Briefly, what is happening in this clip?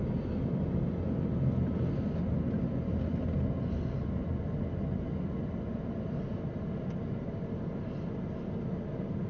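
Steady low rumble of engine and road noise heard from inside a moving car's cabin in city traffic.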